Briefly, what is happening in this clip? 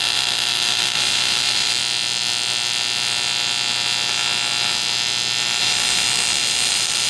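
AC TIG welding arc buzzing steadily while welding the cracked aluminum case of a Harley-Davidson knucklehead engine.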